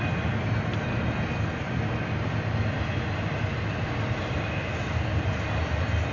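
Double-stack container cars of a freight train rolling past: a steady, low rumble of steel wheels on rail.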